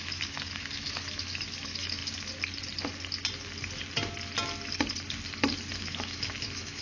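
Chopped onions frying in hot oil in a wok: a steady sizzle with scattered sharp crackles.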